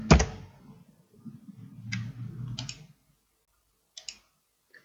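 Sharp clicks of a computer mouse and keyboard in near silence. There are two loud clicks at the start, a pair about two seconds in and a fainter pair a little after four seconds.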